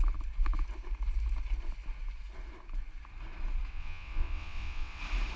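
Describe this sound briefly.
Wind buffeting the microphone as a Santa Cruz Nomad mountain bike descends a dirt trail at race speed, tyres rolling over the dirt, with scattered clicks and knocks from the bike over rough ground.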